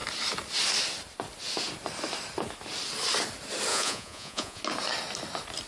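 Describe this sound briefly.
Fingers handling small plastic Lego pieces close to the microphone: scattered light clicks and rustling.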